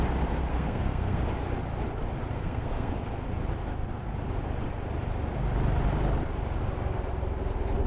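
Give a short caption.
Honda CB350RS single-cylinder motorcycle engine running at road speed, with wind rushing over the microphone. The low engine rumble swells and eases as the throttle changes.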